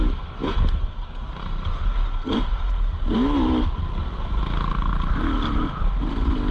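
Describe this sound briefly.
250cc off-road motorcycle engine being ridden hard.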